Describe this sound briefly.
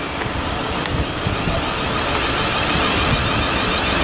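South Western Railway Class 450 Desiro electric multiple unit running through the station, its running noise growing steadily louder as it approaches and passes close by.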